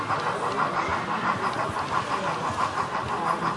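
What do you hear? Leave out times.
An HO-scale model steam locomotive's sound decoder is playing exhaust chuffs through its small speaker.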